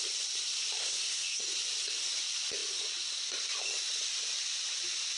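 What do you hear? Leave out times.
Sliced jackfruit seeds frying in oil in a metal wok, sizzling steadily, with a metal ladle scraping and clinking against the pan as they are stirred.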